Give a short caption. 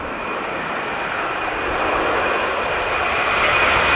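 Airbus A330 jet airliner taking off at full thrust.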